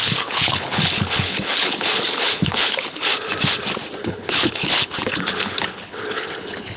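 Footsteps through brush and leaf litter on a forest floor, with twigs and undergrowth crackling, about two or three steps a second, thinning out near the end.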